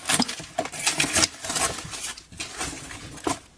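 Cardboard rustling and scraping, with light knocks and clatter of metal parts shifting in a box as it is rummaged through; it dies down near the end.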